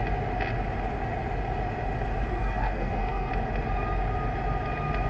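Steady low hum and hiss inside a parked car, with a faint thin tone coming and going in the second half.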